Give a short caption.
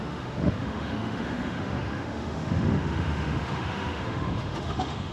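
Alexandria tramcar passing close by, its wheels running with a steady rumble on the street rails.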